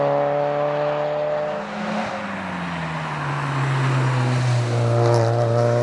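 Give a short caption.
Porsche 968 CS's 3.0-litre four-cylinder engine revving hard as the car drives past at speed.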